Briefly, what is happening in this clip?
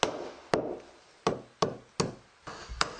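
Hammer driving nails into a wooden block on a plank wall.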